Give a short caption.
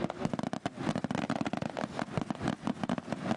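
Aerial fireworks display in full barrage.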